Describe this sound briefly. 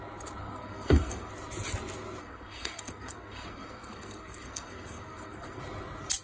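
Small metal parts and tools being handled at a workbench during an angle grinder repair.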